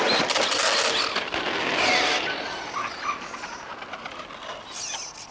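Brushless RC monster trucks driving on tarmac: tyre noise and electric motor whine with a few sharp knocks, loudest in the first two seconds, then fading away.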